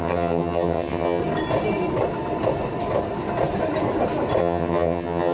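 Gym cardio machine clattering in a steady rhythm with each step, about two steps a second, over a continuous mechanical rumble.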